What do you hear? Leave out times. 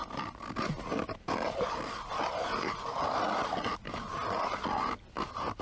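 Hand ice auger being cranked into lake ice, its blades scraping and grinding through the ice in uneven surges with each turn.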